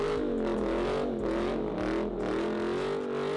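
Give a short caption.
Car engine held at high revs during a burnout with the wheels spinning. The pitch wavers up and down as the throttle is worked.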